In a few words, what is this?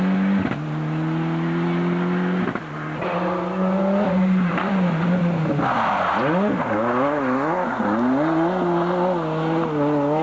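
rally car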